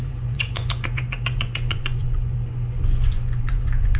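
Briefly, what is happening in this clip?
Penn Spinfisher 5500SS spinning reel being handled, giving small sharp clicks.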